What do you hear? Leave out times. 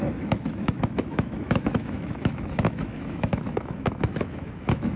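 New Year fireworks going off: many rapid, irregular cracks and pops over a steady low rumble.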